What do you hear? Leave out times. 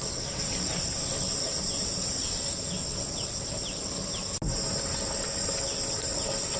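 Steady, high-pitched chorus of insects that keeps on without a break, with a few faint sharp clicks now and then.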